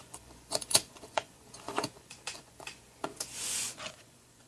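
Irregular light clicks and taps of small plastic jumpers and test-lead clips being handled on a voltage-reference board, about a dozen in all, with a short soft brushing sound about three and a half seconds in.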